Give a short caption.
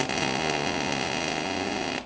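Arc welding a steel bracket into a car's engine bay.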